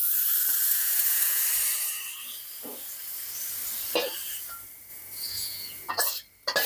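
Loud sizzling hiss from the hot wok and curry sauce, fading over several seconds. Near the end, a quick run of short scrapes as a metal spatula drags the stir-fry across the carbon-steel wok onto a plate.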